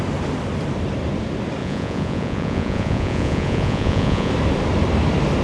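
Surf washing onto a rocky shore, with wind buffeting the microphone. A steady rush that swells a little louder in the second half.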